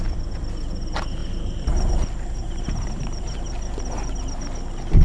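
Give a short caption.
An insect chirping in rapid, evenly spaced high-pitched pulses.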